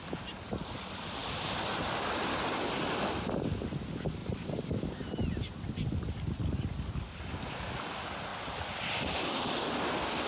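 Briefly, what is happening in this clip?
Surf washing in slow surges, three swells of hiss, with wind buffeting the microphone. A few faint bird calls come and go.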